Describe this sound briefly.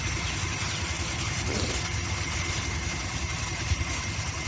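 An engine running steadily.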